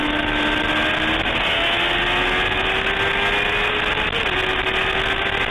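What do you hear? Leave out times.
Sportbike engine heard onboard at speed on a race track.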